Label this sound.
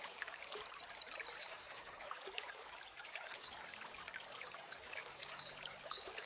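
white-eye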